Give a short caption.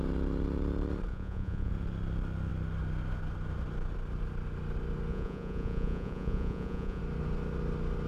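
Exhaust of a Triumph Speed Twin's 1200 cc parallel-twin engine, breathing through a Nuke slip-on and a DNA air filter, running steadily under way.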